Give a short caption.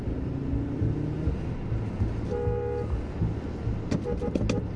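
Car engine and road rumble heard from inside the cabin, the engine note rising as the car accelerates after a scooter.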